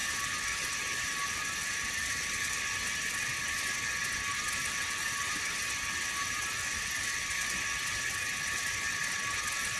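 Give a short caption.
Japanese incense sparkler (senko hanabi) fizzing with a steady high hiss and fine crackling as it throws sparks.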